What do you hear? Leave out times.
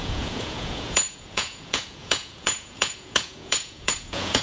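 Light hand hammer striking red-hot leaf-spring steel on an anvil while drawing out a knife tang.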